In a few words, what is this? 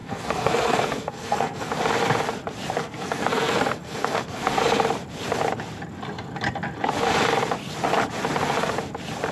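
push cable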